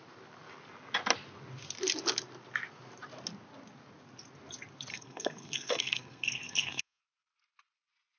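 Coolant mix glugging and splashing as it is poured from a plastic jug through a plastic funnel into the car's coolant expansion tank, with irregular clicks and crinkles from the jug. This is the cooling system being refilled. The sound cuts off suddenly about six and a half seconds in.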